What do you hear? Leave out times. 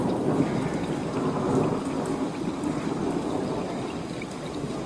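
Heavy rain falls steadily, with a low rumble of thunder that slowly dies away.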